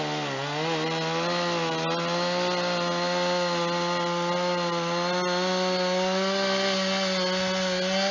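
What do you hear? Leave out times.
Two-stroke chainsaw cutting into the trunk of a standing poplar to fell it, its engine held at a steady high speed under load.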